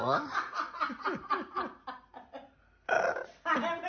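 Human voices: a quick run of laughter-like vocal sounds falling in pitch, a short hush, then a loud exclamation about three seconds in.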